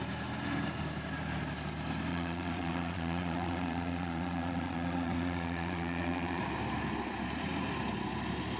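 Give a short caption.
Sonalika DI-50 RX tractor's diesel engine running steadily under load as it drags a tilling implement through a flooded paddy field, its pitch bending slightly now and then.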